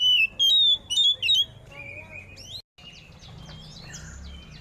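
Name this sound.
magpie-robin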